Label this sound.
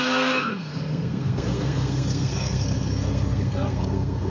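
car engine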